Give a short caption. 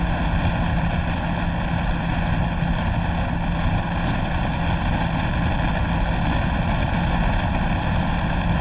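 Motorcycle cruising at a steady speed on the open road: a steady engine drone holding one pitch under constant wind rush over the microphone.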